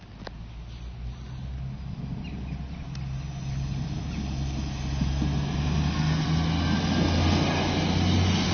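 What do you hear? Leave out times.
A PESA SA133 diesel railbus approaching, passing close by and pulling away.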